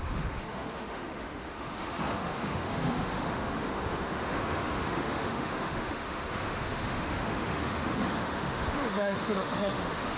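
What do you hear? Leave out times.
Small surf breaking and washing up a shell beach: a steady rush of water that swells and eases, with wind buffeting the microphone.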